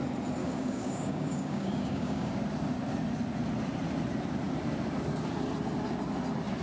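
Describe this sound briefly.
Outlaw super late model stock cars' V8 engines running at racing speed around a short oval, their pitch rising and falling as the cars come by, with voices from the crowd underneath.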